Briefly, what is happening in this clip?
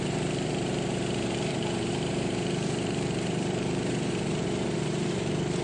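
A small engine running steadily at one constant speed, with no change in pitch or loudness.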